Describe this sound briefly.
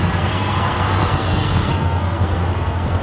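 Road traffic crossing the tracks.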